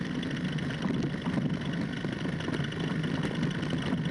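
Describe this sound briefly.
Ultralight trike's pusher engine and propeller running steadily on the ground.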